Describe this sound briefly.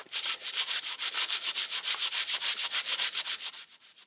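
Old toothbrush bristles scrubbing tarnish off a brass steam locomotive model's shell, in rapid back-and-forth strokes. The scrubbing comes in louder spells with lighter, quieter stretches between.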